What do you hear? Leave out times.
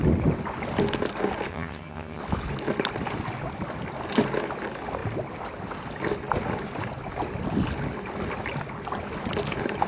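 Water splashing and rushing along the hull of a Vajda Supersonic K1 racing kayak paddled hard through choppy water, with irregular sharp splashes from the paddle blades and waves, and wind buffeting the microphone.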